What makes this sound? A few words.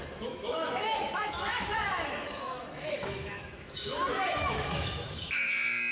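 buzzer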